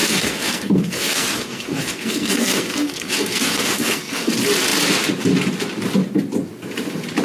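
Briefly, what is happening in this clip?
Wrapping paper being torn and crumpled off a large gift box, in irregular bursts of rustling and ripping.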